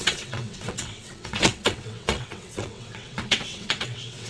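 Bengal cat wrestling a rag on a textured mat, its claws catching and scratching: a run of irregular sharp scratches and clicks, several louder ones spaced about a second apart.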